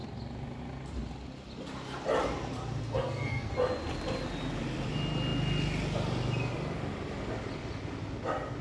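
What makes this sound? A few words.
vehicle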